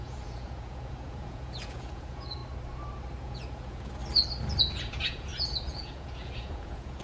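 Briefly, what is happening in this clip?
Eurasian tree sparrows chirping.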